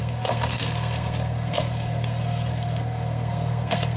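A few light clicks and taps of garlic cloves being broken from a head on a plate, the loudest about half a second in, over a faint steady hum.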